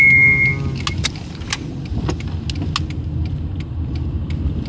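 A whistled tune ends on a long held high note about a second in. After it comes the steady low rumble of a car driving, heard from inside the cabin, with scattered light clicks and rattles.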